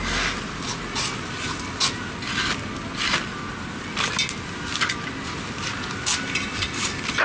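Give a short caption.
Gloved hands working soil in a steel planter made from a gas bottle: scattered light clicks, taps and scrapes against the metal.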